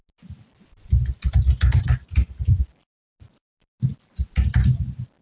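Typing on a computer keyboard: two quick runs of faint keystrokes, separated by a short pause.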